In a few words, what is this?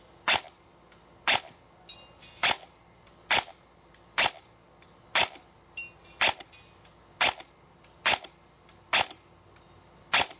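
airsoft gun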